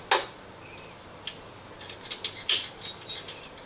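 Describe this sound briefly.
Scattered light clicks and taps of small parts and screws being handled while fitting parts into a 3D printer's frame.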